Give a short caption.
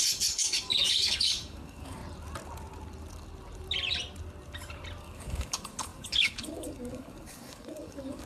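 A flock of budgerigars chirping.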